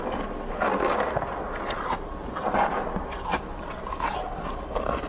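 A metal spoon scraping and scooping thick frost from a freezer compartment: a series of gritty scrapes, roughly one a second.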